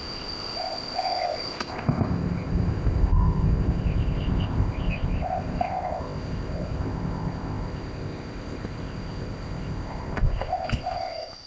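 Spotted dove cooing: three short coo phrases about five seconds apart, over a steady high-pitched insect drone and a few faint chirps from other birds. The sound drops away abruptly near the end.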